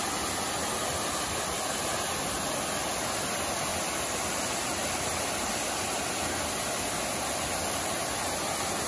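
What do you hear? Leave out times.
Waterfall.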